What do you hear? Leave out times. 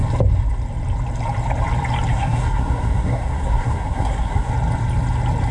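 Underwater sound in a large fish tank: a steady low hum with water rushing and bubbling.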